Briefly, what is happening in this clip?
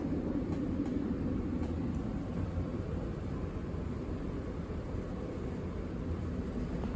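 Vintage tram running on rails.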